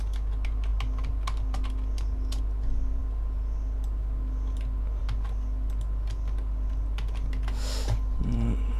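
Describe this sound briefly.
Typing on a computer keyboard: irregular runs of keystrokes over a steady low hum.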